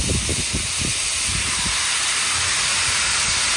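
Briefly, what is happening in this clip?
Marinated chicken fajita strips, onions and peppers sizzling as they are poured onto a hot Blackstone flat-top griddle. The sizzle grows louder as more food lands, with irregular low rumbles underneath.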